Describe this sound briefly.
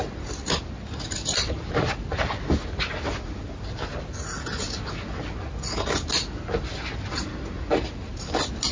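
Scissors snipping through the folded layers of a denim jeans hem: irregular cuts.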